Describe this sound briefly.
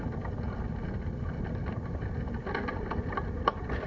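Wind rushing over the microphone of a bicycle-mounted camera as the bicycle rolls along a path, with a few sharp knocks from the bike jolting over bumps.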